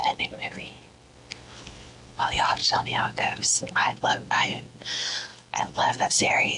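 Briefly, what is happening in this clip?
A woman whispering softly in short phrases.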